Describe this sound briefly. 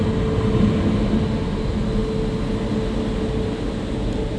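Automatic car wash gantry machinery running through its touchless cycle, heard from inside the car's cabin: a steady rushing noise with a constant hum.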